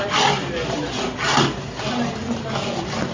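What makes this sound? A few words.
ladle scraping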